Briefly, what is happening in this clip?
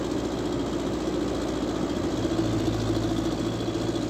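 Diesel engines of a wheeled excavator and a KAMAZ dump truck running steadily while the excavator loads garbage into the truck.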